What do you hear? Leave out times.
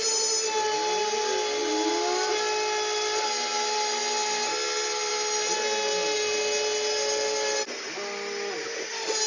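A CNC router with a Bosch router spindle cutting plywood: a steady high motor whine throughout, with repeated rising and falling whines as the head travels along the cut.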